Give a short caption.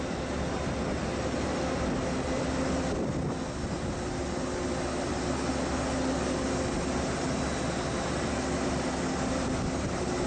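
Electric trains standing at a station platform, the nearest a TEMU2000 Puyuma tilting EMU, giving off a steady hum and rumble.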